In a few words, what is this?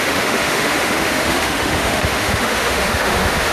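creek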